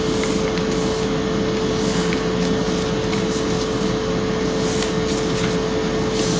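Pen scratching on paper with faint strokes and ticks while a table is drawn, over a steady background hum with a constant tone.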